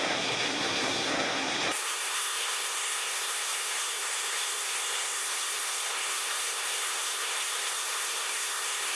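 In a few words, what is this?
drill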